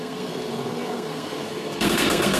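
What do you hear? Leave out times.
A faint steady hum.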